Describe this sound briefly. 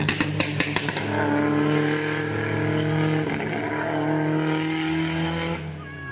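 Rally cars at high revs climbing a hill road: one engine builds steadily as it approaches.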